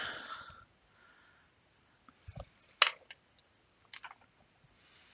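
Light clicks and taps of small clay tools being handled and set down on a hard work table, with a short rustle at the start. The sharpest click comes about three seconds in, and a few smaller ones follow about a second later.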